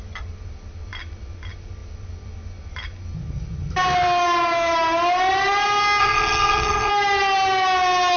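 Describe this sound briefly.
Steady low rumble with scattered light clinks of glasses and dishes being handled on a table.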